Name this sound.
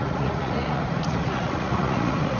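ambient noise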